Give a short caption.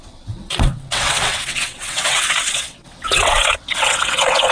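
Liquid batter poured into a non-stick pan, with splashing and a few knocks from the spatula and pan.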